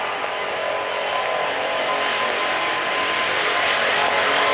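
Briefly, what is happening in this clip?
Airbus A350-900's Rolls-Royce Trent XWB engines at takeoff thrust during the takeoff roll on a wet runway: a steady whine over a rushing noise that grows louder as the jet approaches.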